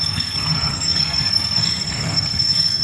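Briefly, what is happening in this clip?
Passenger train slowing to a stop, heard from an open coach window: a steady high squeal from the braking wheels over a low rolling rumble.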